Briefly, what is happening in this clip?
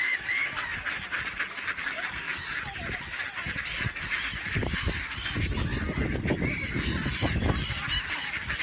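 A mixed flock of waterfowl calling over one another, many short honks and quacks at once, from mallards, greylag geese and gulls being fed.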